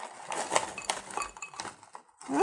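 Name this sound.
toast in bowl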